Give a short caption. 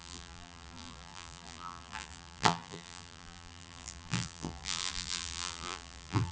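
Books being set down and shifted on a tiled floor by hand.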